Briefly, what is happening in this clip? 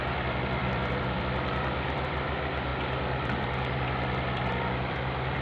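Fiat 480 tractor's diesel engine running hard under heavy load as it pulls a trolley stacked with sugarcane. Its low, even firing pulse holds steady throughout.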